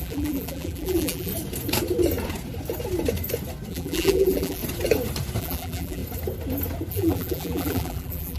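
Domestic pigeons cooing over and over, low warbling coos that rise and fall, loudest about halfway through.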